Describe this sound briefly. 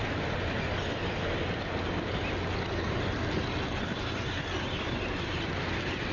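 O scale model trains running on the layout's track, a steady noise of motors and wheels on rail without a clear rhythm.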